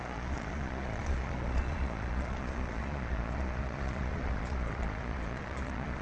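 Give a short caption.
Steady outdoor city ambience: a constant hum of road traffic with a low rumble underneath.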